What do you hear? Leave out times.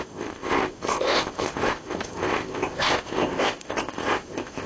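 Close-miked chewing of a mouthful of sugar-coated, deep-fried Korean corn dog.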